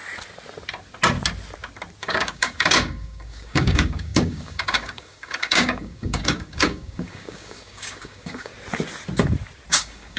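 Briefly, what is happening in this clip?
Doors being opened and closed among a string of irregular knocks and clicks.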